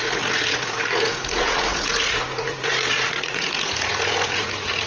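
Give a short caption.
Handheld electric mixer running, its twin beaters churning butter and sugar in a plastic bowl: a steady motor whine under a mixing noise that rises and falls.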